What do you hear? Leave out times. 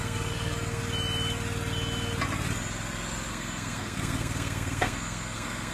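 A miniature tracked car-moving crawler runs steadily under the load of a car, its motor note shifting a few times as it moves.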